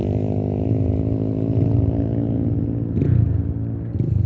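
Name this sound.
motorcycle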